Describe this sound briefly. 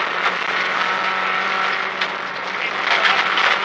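Renault Clio rally car's engine heard from inside the cabin, pulling hard at high revs.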